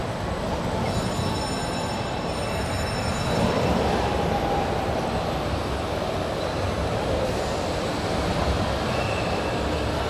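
Amusement ride machinery running as the ride starts to lift and turn: a steady mechanical rumble, with a thin high-pitched whine for a couple of seconds shortly after the start.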